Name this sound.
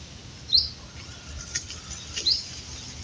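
bird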